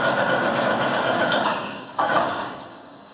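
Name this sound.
chain link machine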